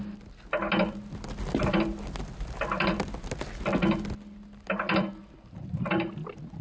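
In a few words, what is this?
clicks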